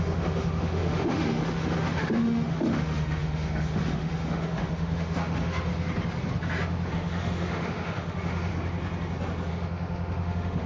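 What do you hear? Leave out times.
EMD SW-800 switcher locomotive's diesel engine running steadily as the train moves.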